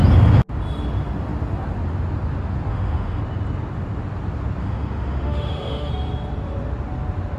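Steady street traffic noise. A louder rush of it cuts off abruptly just under half a second in, and the rest stays even, with a few faint tones over it.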